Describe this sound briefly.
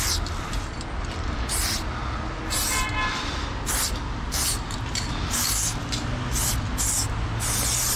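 Loop Colors spray paint cans hissing against a stone wall.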